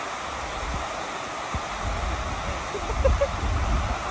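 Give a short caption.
Waterfall pouring into a plunge pool: a steady, even rush of falling water, with scattered low thumps of wind on the microphone.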